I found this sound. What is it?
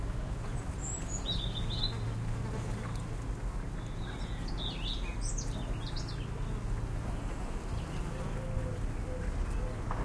Garden Bees
Ambisonic recording done with a Soundfield SPS200 microphone and Nagra VI recorder, converted to binaural by Harpex (KU100 HRTF).
Bees in a residential garden
birds, ambisonic, bees, ambience, nature, Ambiance, field-recording, SPS200, Soundfield, garden, Binaural, KU100, Nature-sounds